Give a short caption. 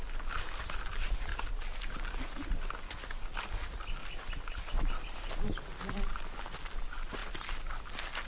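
Footsteps and rustling through long grass and garden plants: irregular swishes and crunches, with a steady low rumble of wind on the microphone.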